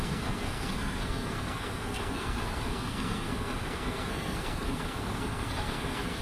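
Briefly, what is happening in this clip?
Steady low rumble of a boat's outboard motor running at trolling speed, mixed with wind noise on the microphone.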